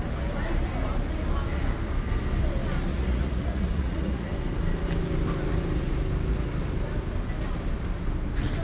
Ln., Sec., Zhongxiao E. Rd., Xinyi Dist., Taipei City - holiday
holiday, traffic sound, Many tourists
Taipei City, Taiwan, 18 December, ~15:00